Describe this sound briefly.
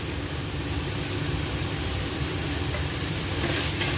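Kitchen range hood fan running with a steady drone over chicken and celery sizzling in a hot pan as it is stirred.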